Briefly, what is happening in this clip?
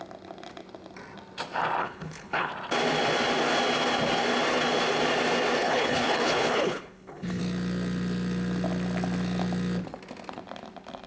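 Jura E8 super-automatic espresso machine brewing an extra-shot flat white.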